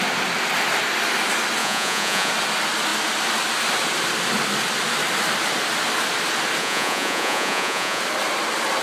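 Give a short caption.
Lionel O-scale model trains running on the layout's track, a steady rushing noise that holds even throughout.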